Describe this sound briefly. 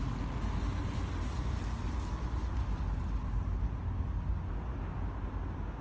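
Road traffic passing.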